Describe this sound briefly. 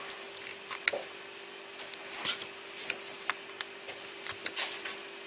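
Scattered light clicks and ticks of pliers and a small electrolytic capacitor's wire leads being gripped and bent.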